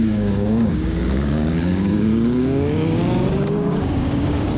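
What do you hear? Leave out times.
Sport motorcycle engine revving.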